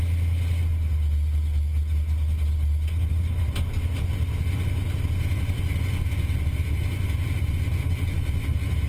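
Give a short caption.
Pontiac 455 V8 in a Buick station wagon, heard from inside the cabin, running at light throttle as the car rolls slowly.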